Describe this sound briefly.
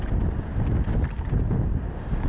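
Wind buffeting a helmet-mounted GoPro's microphone during a fast downhill mountain-bike descent of a dirt trail, a heavy steady rumble. Frequent sharp clicks and rattles from the bike and trail run through it.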